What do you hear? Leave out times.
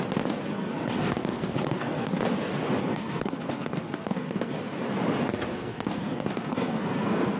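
Aerial fireworks display.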